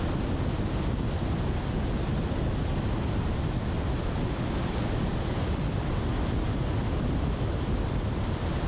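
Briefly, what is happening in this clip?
Steady rumble and hiss of a car driving along a road: tyre and wind noise with no distinct events.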